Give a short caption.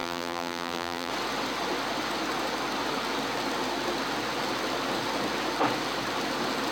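Steady hiss of microphone background noise.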